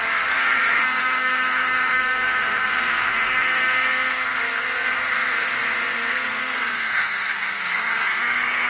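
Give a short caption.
Quadcopter's electric motors and propellers whining steadily, heard from its onboard camera.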